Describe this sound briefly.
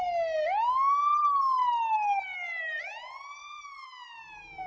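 Emergency vehicle siren wailing.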